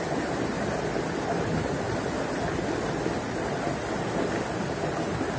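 Shallow rocky stream flowing over stones: a steady, even rush of running water.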